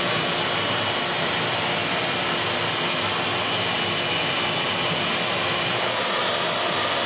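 ShopBot CNC router spindle, spinning a 1/4-inch upcut round-nose bit at 16,000 RPM, running together with the dust-collector suction at its brush shoe: a loud, steady rushing noise with a faint high whine, as the bit cuts into pink foam on the roughing pass.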